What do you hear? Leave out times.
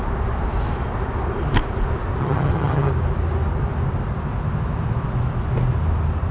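Steady riding noise from a bicycle ride on an action camera's microphone.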